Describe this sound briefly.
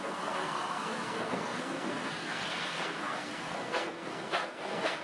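Darjeeling Himalayan Railway B-class saddle-tank steam locomotive getting under way: a steady hiss of steam.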